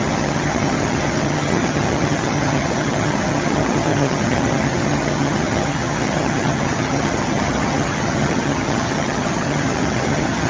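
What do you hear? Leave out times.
Waterfall: white water tumbling over rock ledges and rushing on through a rocky stream, a steady loud rush that does not change.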